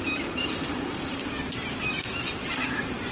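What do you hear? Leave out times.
A few short, high animal chirps and squeaks over steady background noise with a low hum.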